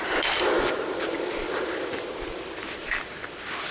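Handling noise: a single sharp knock about half a second in, then a brief rustle and a couple of light clicks near the end, over a steady hiss.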